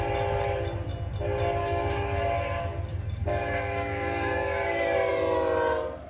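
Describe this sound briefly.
Diesel freight locomotive's air horn sounding the grade-crossing signal.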